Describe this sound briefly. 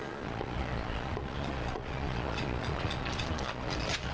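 Gas wok burner running.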